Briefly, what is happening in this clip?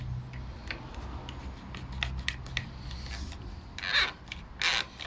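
Wooden spindle pieces are handled and knocked into place on a mitre saw bed, several sharp knocks.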